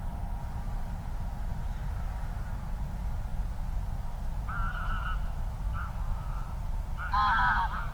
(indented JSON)
{
  "title": "Moorlinse, Berlin Buch - near the pond, ambience",
  "date": "2020-12-24 02:19:00",
  "description": "02:19 Moorlinse, Berlin Buch",
  "latitude": "52.64",
  "longitude": "13.49",
  "altitude": "50",
  "timezone": "Europe/Berlin"
}